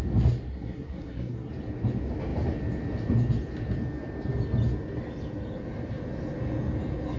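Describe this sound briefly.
Electric passenger train running at speed, heard from inside the carriage: a steady low rumble with a faint steady high whine and occasional clicks.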